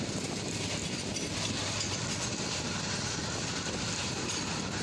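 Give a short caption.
Loaded coal wagons of a long freight train rolling past close by: a steady, loud rumble with the clatter of the wagons' wheels over the rails.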